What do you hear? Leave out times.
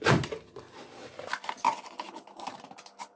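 Clear plastic drink bottle being handled, its cut-off bottom pressed into the cut body: irregular light clicks and crackles of thin plastic.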